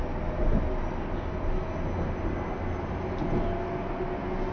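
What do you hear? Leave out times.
JR Central 373 series electric train heard from inside motor car KuMoHa 373-13 while running: a steady rumble of wheels on the rails, with a motor whine that climbs slowly in pitch.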